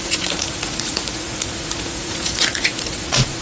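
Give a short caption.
Trading cards being flipped through and handled.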